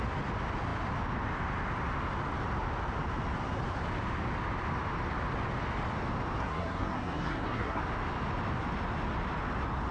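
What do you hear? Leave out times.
Steady road noise of a car driving through a motorway tunnel: tyre and engine noise at constant cruising speed, with a steady whine underneath.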